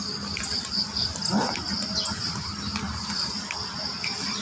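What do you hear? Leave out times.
Steady high-pitched chorus of insects chirring in the roadside trees, with a fine pulsing texture, and scattered faint clicks.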